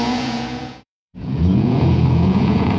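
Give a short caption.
Rallycross cars' engines racing on the circuit, revving up and down as they go through the gears.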